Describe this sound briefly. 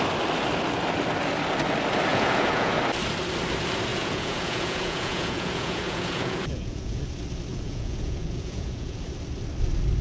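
Heavy thunderstorm downpour: a dense, steady hiss of rain, broken by several abrupt changes in level between clips.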